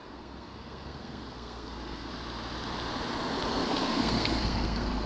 Sound effects > Vehicles
tampere car8
automobile, vehicle, car